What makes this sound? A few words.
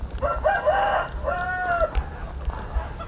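rooster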